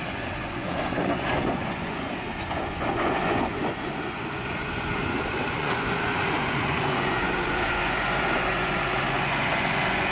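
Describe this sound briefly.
Isuzu NPS 75-155 4x4 truck's four-cylinder turbo-diesel engine pulling steadily uphill at low speed.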